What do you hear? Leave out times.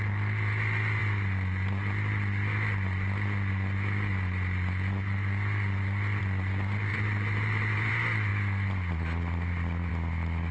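2008 Kawasaki 450's single-cylinder four-stroke engine running steadily while riding across sand.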